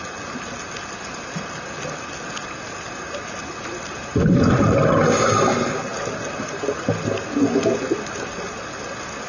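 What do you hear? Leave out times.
A scuba diver's exhaled breath bubbling out of the regulator, heard underwater.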